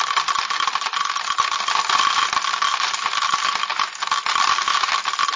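Dry chickpeas raining down onto a table, a dense rattle of many small clicks over a steady hum.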